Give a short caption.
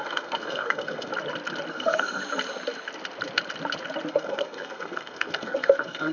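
Underwater sound on a scuba dive over a shallow reef: a steady watery hiss peppered with many sharp, irregular clicks.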